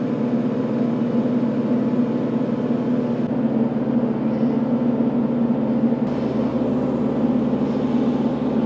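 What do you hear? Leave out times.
Compact tractor engine running at a steady speed while it carries a log on its front loader.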